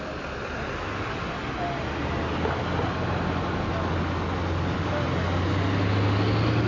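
Street traffic, led by a large vehicle's low engine hum that grows steadily louder, with faint voices underneath.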